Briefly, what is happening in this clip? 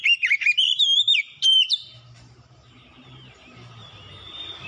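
Oriental magpie-robin singing.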